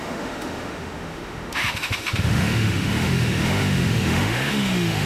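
Honda VTZ250's 250 cc V-twin engine being started about one and a half seconds in: a brief crank, then it catches, revs up and down a couple of times and settles into a steady idle.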